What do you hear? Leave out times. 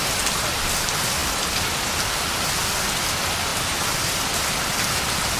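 Steady rain falling and pattering on hard surfaces, an even hiss.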